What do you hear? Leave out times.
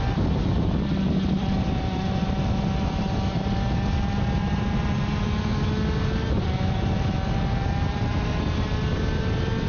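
Superkart's two-stroke TM engine running at race speed.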